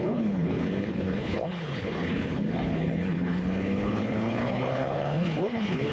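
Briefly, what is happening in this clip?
Motorcycle engine heard from the rider's own bike, its pitch climbing under acceleration and dropping sharply at each gear change, several times over, with steady wind and road noise underneath.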